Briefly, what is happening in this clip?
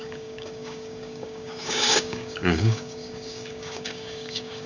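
Eating sounds: a metal fork clicking and scraping in a plastic container of beet salad, with scattered sharp clicks and chewing, over a steady hum.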